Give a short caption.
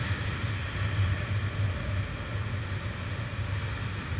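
Airflow rushing over the microphone of a paraglider pilot's camera in flight.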